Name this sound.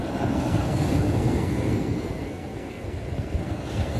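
ocean waves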